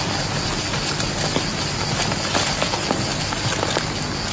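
A steady high-pitched hiss with faint scattered ticks, which cuts off abruptly about three quarters of the way through.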